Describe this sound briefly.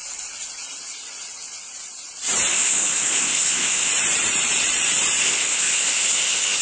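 Sliced onions sizzling in hot oil in a kadai.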